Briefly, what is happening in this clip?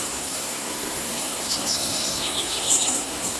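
Shallow river running over stones in a steady rush.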